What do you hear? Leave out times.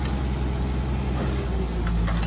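Diesel engine of heavy earth-moving machinery running hard and steadily. Its note shifts up and down several times as the load changes.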